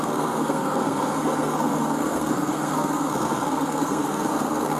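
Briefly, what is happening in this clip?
Milling machine running steadily.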